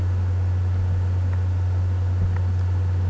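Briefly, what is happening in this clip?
Steady low electrical hum in the recording.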